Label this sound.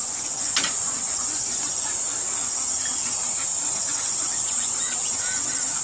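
insects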